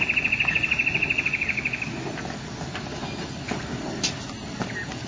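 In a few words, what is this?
animal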